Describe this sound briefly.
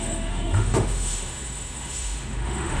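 Heavy truck's engine running steadily at low revs.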